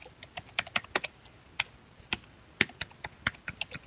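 Typing on a computer keyboard: a run of quick, uneven keystrokes with a short pause around the middle.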